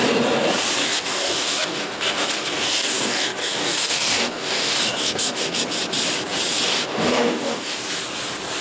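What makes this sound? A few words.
scraping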